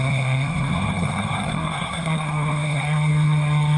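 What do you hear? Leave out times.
Honda CBR 1000's four-cylinder engine heard on board at full track pace, its note holding, climbing and dropping with throttle and gear changes.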